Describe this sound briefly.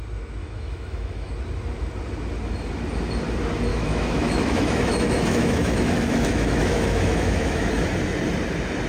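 Heritage 45 and 49 class diesel locomotives hauling a passenger train past.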